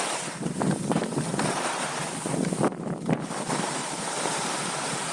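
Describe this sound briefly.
Rushing wind noise on a moving skier's camera microphone, mixed with the hiss of skis sliding and turning on packed snow.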